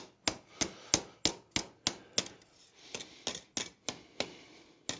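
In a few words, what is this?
hammer on anvil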